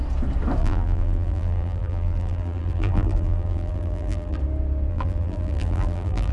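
Doosan excavator working, its diesel engine running with a steady low drone and a steady hydraulic whine, with a few sharp clanks and knocks from the bucket and arm.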